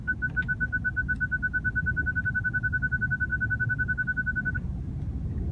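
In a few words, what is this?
parking sensor beeper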